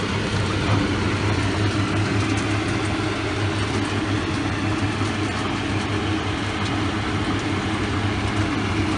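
Steady low hum of a running air-conditioning unit, its motor and compressor giving an even drone with no change.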